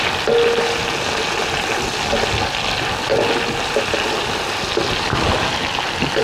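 Diced Iberian pancetta and chopped red pepper sizzling steadily in olive oil in a large black two-handled pan, the pepper just added and still frying down. A wooden spoon stirs them, with occasional knocks and brief scrapes against the pan.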